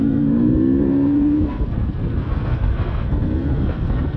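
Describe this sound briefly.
2018 KTM 300 TPI's fuel-injected single-cylinder two-stroke engine being ridden hard.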